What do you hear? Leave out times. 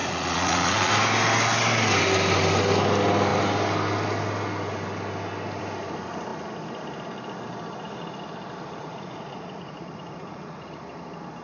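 Two road vehicles pass one after the other.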